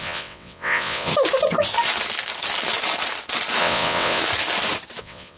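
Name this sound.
wrapping paper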